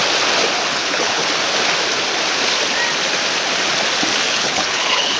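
Shallow mountain river rushing over rocks and boulders: a steady, loud hiss of running water.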